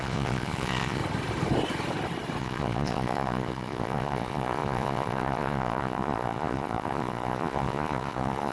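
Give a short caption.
A motorcycle being ridden along a city street: its engine runs steadily under road and wind noise.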